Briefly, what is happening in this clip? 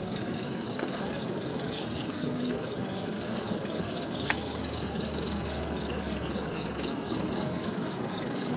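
Chorus of insects.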